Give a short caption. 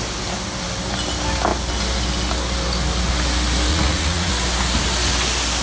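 Compact street sweeper running, a steady hiss over a low engine hum as its rotating side brushes sweep litter off paving stones.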